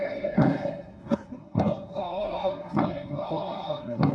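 Group of voices chanting on held notes, with a drum struck at a steady beat about once a second: Kuki traditional dance chant with drum.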